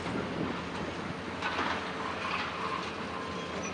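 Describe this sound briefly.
Caterpillar demolition excavators working a building over.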